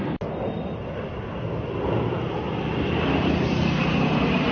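Jet engines of a formation of BAE Hawk jet trainers flying overhead, a steady noisy drone that grows louder over the last couple of seconds. The sound cuts out for an instant just under half a second in.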